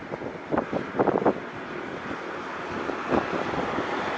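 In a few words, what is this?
tractor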